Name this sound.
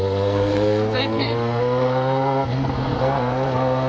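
motorcycle engine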